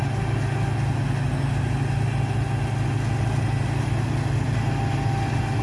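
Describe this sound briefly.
Laverda M306 combine harvester running steadily as it harvests grain: a deep, even engine drone with a faint higher whine that comes and goes, growing slowly fainter.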